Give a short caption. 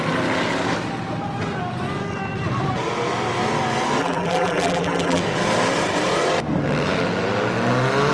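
Demolition derby cars' engines revving up and down over a loud, continuous din of motors.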